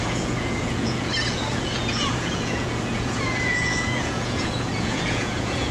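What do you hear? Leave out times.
A flock of gulls calling.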